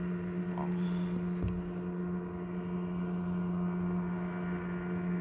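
A steady low hum at one constant pitch, with a dull knock about one and a half seconds in.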